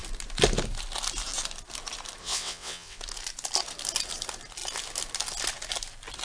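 The crinkly wrapper of a jumbo pack of baseball cards being torn open and peeled off by gloved hands. It gives a run of irregular crackles and rips, loudest about half a second in and thinning out near the end.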